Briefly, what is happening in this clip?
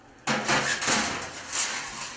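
Foil-covered metal baking pan slid onto an oven rack, with foil rustling and metal scraping.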